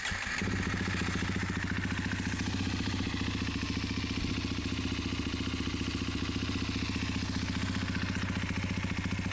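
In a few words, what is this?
motorcycle engine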